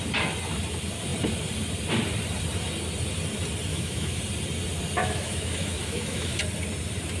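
Steady low hum and hiss under a handful of light, sharp clicks and taps a second or more apart, from tools and parts being handled at a Mitsubishi Pajero engine's timing-belt tensioner pulley.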